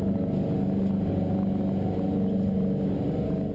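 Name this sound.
boat engine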